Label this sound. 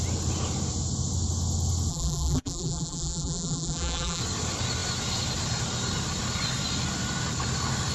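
RC car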